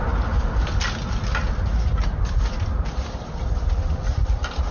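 Lumps of charcoal clinking against each other and against a rusty steel wheel-rim grill as they are taken from a woven plastic sack and set in place. There are a few sharp clicks, two about a second and one and a half seconds in, then fainter ones near the end.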